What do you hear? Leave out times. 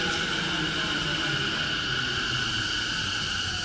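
Electric commuter train pulling into a station and braking to a stop.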